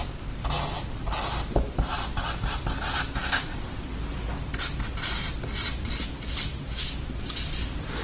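Marker pen writing words on a white sheet: a faint run of short, quick strokes, some longer than others.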